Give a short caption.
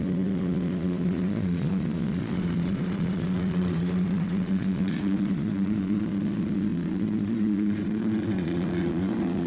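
Snowmobile engine running at a steady pitch.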